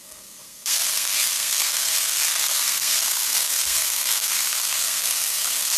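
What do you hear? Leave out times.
Frying in coconut oil in a cast iron skillet, with arborio rice being stirred through the hot oil.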